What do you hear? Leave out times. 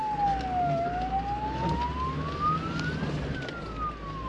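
A wailing siren.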